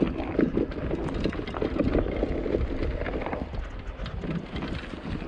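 Electric mountain bike jolting over rough, bumpy grassland: rapid irregular clatters and knocks from the bike, tyres over dry grass, with a low wind rumble on the microphone.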